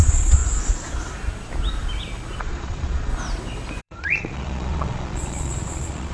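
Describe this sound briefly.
Wild birds calling in a forest: scattered short chirps and whistles.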